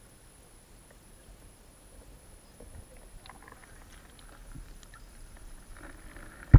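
Camera in a waterproof housing being lifted out of lake water: a faint muffled underwater hush with scattered small ticks, then water splashing over the housing as it breaks the surface, and a sharp, loud knock near the end.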